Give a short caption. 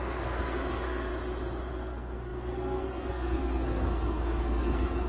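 Heavy diesel earth-moving machinery at work: an excavator's engine with a dump truck alongside, running steadily with a deep low rumble.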